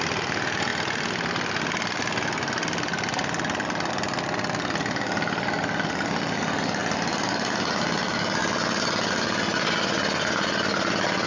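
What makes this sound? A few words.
boat engine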